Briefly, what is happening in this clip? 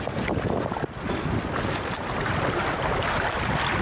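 Wind buffeting the microphone over water moving around a coracle on a river.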